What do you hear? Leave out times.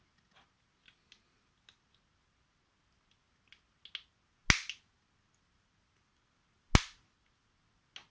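Sharp clicks of small plastic puzzle pieces being handled and fitted together on a wooden worktop.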